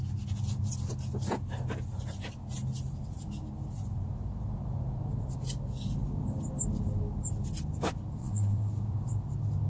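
Light rustling and scraping of dry, papery flower bulbs and small objects handled on a plastic table top, with scattered small clicks and a couple of sharper knocks, over a steady low hum.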